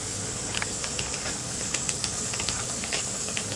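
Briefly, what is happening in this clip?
Small scratch-built model steam engine running slowly on low pressure: a steady hiss from the boiler with light, irregular ticking and clicking over it.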